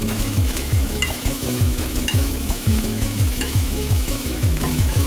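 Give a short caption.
Bean sprouts, garlic chives and leeks with minced pork sizzling in oil as they are stir-fried in a pot, tossed with long cooking chopsticks, with scattered clicks of the chopsticks against the pot.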